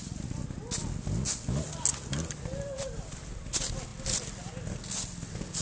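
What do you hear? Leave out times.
Trials motorcycle engines running on a wooded slope.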